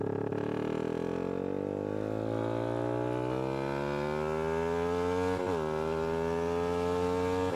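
Yamaha Exciter motorcycle with a 68 mm big-bore kit, its single-cylinder four-stroke engine accelerating hard under load. The engine note rises steadily for about six seconds, dips briefly at an upshift, climbs again, then drops sharply near the end.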